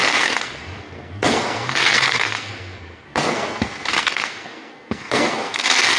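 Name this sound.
fireworks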